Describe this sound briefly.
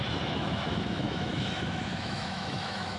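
Jet airliner's turbofan engines as a Jet2 Boeing 737 rolls along the runway: a loud, steady jet rush with a high hiss on top.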